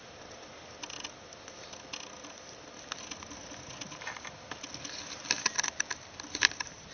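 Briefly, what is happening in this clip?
Pet rats scrabbling over bedding: scattered light scratches and rustles.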